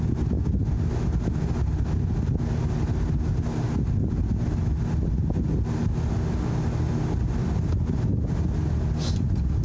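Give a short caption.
Steady low rumble and hum inside a stopped vehicle's cabin, its engine idling.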